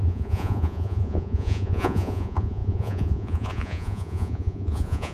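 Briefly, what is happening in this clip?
Plastic scraping, creaking and clicking in short scattered bursts as a plastic bottle holder is twisted and squeezed into a slightly undersized hole in a ride-on toy car's plastic push handle, over a low steady hum.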